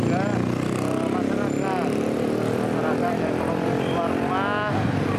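Street traffic with motorbike engines running steadily, and people's voices talking over it.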